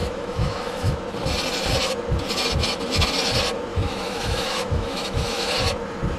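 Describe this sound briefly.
Vintage Rockwell Delta wood lathe running with a steady hum while a narrow turning tool peels shavings off a spinning Chakte Viga spindle.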